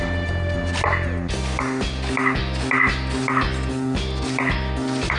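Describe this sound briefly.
Chef's knife slicing red cabbage thinly on a wooden cutting board: about ten sharp knocks of the blade on the board, unevenly spaced.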